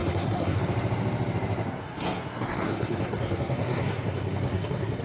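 An engine running steadily, with a sharp click about two seconds in.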